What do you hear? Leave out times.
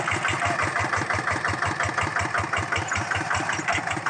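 Single-cylinder diesel engine of a Quick two-wheel hand tractor running steadily with an even, rapid chugging beat while the machine works through paddy mud.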